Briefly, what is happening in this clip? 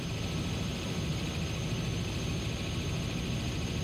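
Steady engine and airframe drone heard from inside a small aircraft's cabin in flight, deep and constant, with a thin high whine running through it.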